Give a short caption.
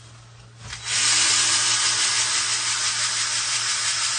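A steel turning tool cutting the face of a spinning English sycamore platter on a woodturning lathe, a loud, steady, rough scraping.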